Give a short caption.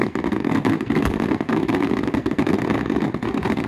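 Daylight fireworks barrage: salutes and shells going off in a dense, nonstop stream of loud bangs, so rapid that they merge together.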